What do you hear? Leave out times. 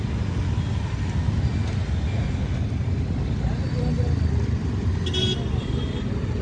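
Busy street traffic recorded from a moving motorcycle: a steady low rumble, with a few brief horn toots from nearby vehicles.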